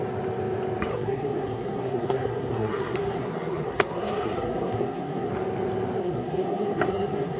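Steady fan-like hum of bench test equipment, with four light clicks of an oscilloscope's front-panel buttons being pressed, the sharpest about four seconds in.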